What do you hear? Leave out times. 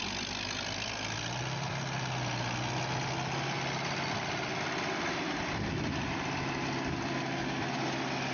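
Mustang 1000 skid steer's Wisconsin four-cylinder gas engine running steadily, its pitch dipping and changing a few times as the machine lowers its bucket and drives.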